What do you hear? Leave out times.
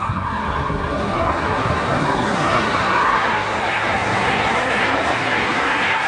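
High-speed electric train passing at speed.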